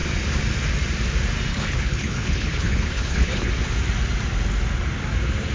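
Steady low rumble with a hiss above it: outdoor background noise, with no distinct event.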